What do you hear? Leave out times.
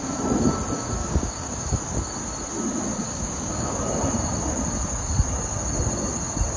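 Distant jet airliner passing high overhead: a low rumble that swells and eases, with faint engine whines slowly falling in pitch.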